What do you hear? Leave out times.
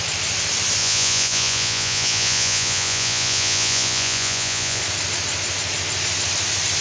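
Hand-held brass spray gun on a pressure hose hissing steadily as it jets a fine pesticide mist, over the steady hum of the motor-driven pump feeding the hose.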